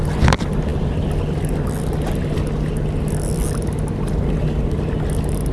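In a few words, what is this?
engine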